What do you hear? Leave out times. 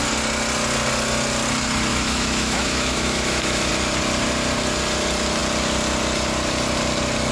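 An engine running steadily at one speed throughout.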